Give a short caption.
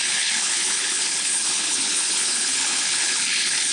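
Two Capsule Plarail wind-up toy Shinkansen trains running on plastic track.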